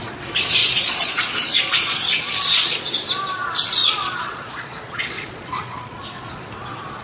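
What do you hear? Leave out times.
Macaque screaming.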